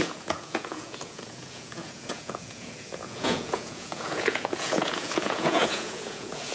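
Rustling, scraping and light knocks as a cardboard case of yogurt is handled and turned over.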